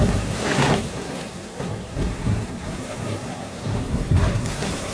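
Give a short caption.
Sea water and spray rushing against the hull and coachroof of an IMOCA 60 racing yacht under way, heard from inside the cabin.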